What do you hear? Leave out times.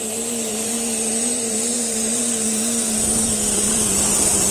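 Diesel pickup truck running flat out while pulling a weight sled, its engine drone wavering in pitch under a steady high turbo whistle.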